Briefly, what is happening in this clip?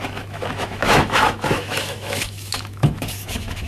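Packaging being handled: a cardboard box tipped and shaken out, with rustling of cardboard and plastic wrap and a series of light knocks and clicks as the accessory cables and alligator clips come out of it.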